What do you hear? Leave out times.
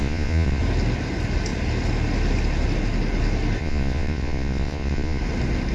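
Steady low rumble inside a car's cabin, the engine idling while the car stands still at a traffic light.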